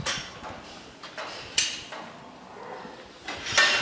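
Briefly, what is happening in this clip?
Steel headlock feed barrier clanking and rattling in irregular metal knocks as cows move their heads in the stanchions while feeding.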